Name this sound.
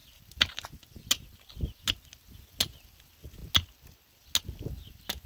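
hoe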